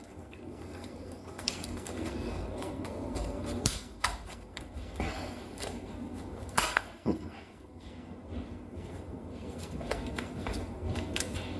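Plastic housing of a Havells battery doorbell being pried open and unclipped by hand: scattered clicks and plastic rattling, with a few sharper snaps as the cover comes loose.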